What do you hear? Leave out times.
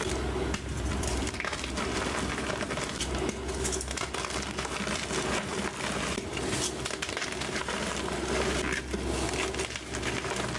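Blocks of plain white gym chalk crunching and crumbling as hands squeeze and break them: an unbroken run of crisp cracks and powdery crumbling.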